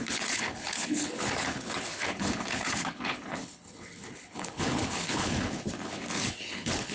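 A sheet of paper rustling and crinkling on and off as it is moved about and laid down flat.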